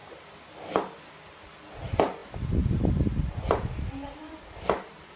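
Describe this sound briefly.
Kitchen knife chopping a carrot on a wooden cutting board.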